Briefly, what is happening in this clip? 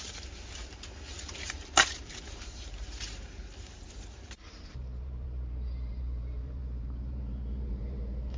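Corn husks being torn and peeled back by hand: rustling with several sharp crackling tears.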